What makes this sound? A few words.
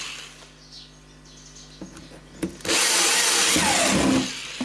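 electric drill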